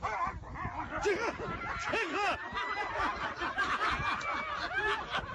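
A jump-scare prank: a startled woman and the man scaring her let out a rapid string of short, overlapping yelps and cries that rise and fall in pitch, mixed with laughter. Scattered thumps and slaps come from the dropped paper towel rolls and the scuffle.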